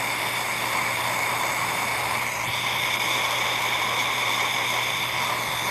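Soldering torch flame hissing steadily as it is played over a ring to make the solder flow.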